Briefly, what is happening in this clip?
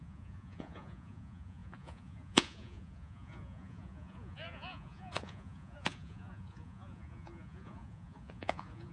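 Baseball pitches popping into catchers' leather mitts.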